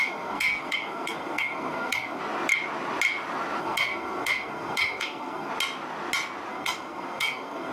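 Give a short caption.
Angle grinder cutting through a steel billet clamped in a vise.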